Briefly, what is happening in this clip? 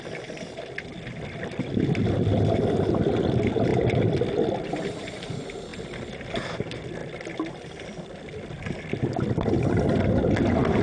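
Scuba breathing through a regulator underwater.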